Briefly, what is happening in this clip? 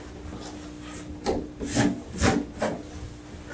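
A grooming brush swept through a Pekingese's long coat in about seven short strokes.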